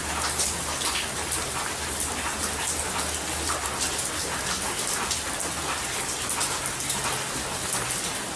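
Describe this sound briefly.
Steady rain falling on a surface, an even hiss dotted with many small drop ticks.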